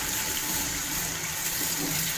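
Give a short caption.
Chopped tomatoes and garlic sizzling in hot oil in a clay handi, with a wooden spoon stirring them.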